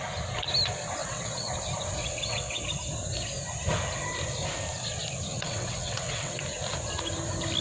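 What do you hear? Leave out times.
Open-field outdoor ambience with a steady high hiss and birds chirping at times. A few sharp knocks stand out.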